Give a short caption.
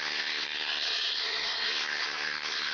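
Electric dog grooming clippers running steadily with a constant motor hum as the blades cut through a West Highland White Terrier's wet coat.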